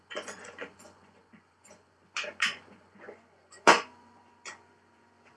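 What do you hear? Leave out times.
Scattered clicks and knocks of a badminton racquet being strung on a stringing machine: string and clamps being handled, with a few sharper knocks.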